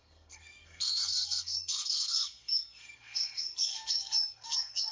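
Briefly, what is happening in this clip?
Dusky lories screeching and chattering.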